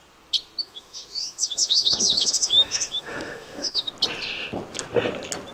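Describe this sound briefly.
Small birds chirping busily in quick, high, rising calls.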